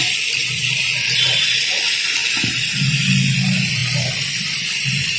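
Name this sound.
mixer jar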